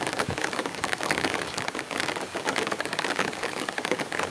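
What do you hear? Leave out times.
Rain falling, a dense patter of drops.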